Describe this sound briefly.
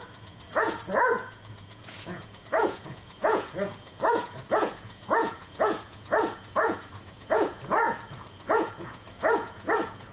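Doberman barking.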